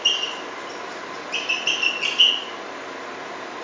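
Whiteboard marker squeaking against the board as figures are written: a couple of short high squeaks at the start, then a quicker run of squeaks about two seconds in.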